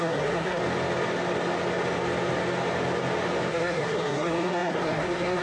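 Vintage metal ceiling exhaust fan running steadily: an even rush of air with a low motor hum underneath.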